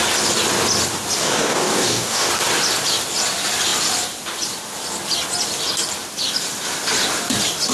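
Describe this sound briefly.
A hand smearing and patting wet pepper paste over flat dough on a floured tabletop.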